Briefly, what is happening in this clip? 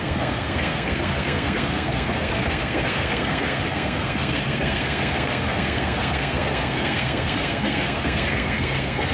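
Freight train of steel tank wagons and open gondola wagons rolling past at close range: a steady rumble of wheels on the rails with a continuous clickety-clack as the bogies cross the rail joints.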